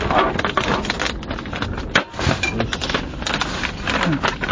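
Plastic vacuum pack being handled and cut open with a knife: crinkling and a run of small clicks, with one sharp snap about two seconds in.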